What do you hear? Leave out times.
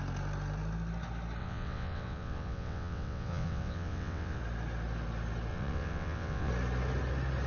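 Diesel engine of a heavy road-building machine running steadily.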